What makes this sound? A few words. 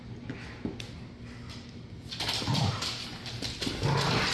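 dog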